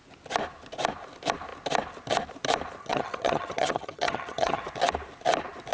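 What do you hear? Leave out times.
Kitchen knife chopping a red onion on a wooden chopping board.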